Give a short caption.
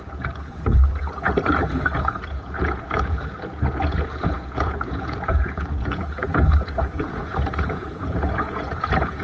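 Paddling a Seabird Discovery kayak: water splashing and dripping off the paddle blades and swishing along the hull in an irregular patter. A few duller knocks stand out.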